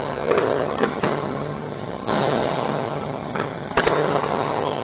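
Skateboard wheels rolling over smooth concrete and onto a ramp, with a steady rumble that grows louder a little over two seconds in. Several sharp clacks of the board are heard, and the loudest comes about four seconds in.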